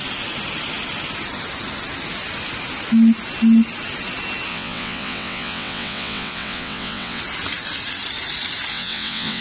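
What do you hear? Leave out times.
Steam shrink tunnel hissing steadily on a bottle sleeve-labelling line.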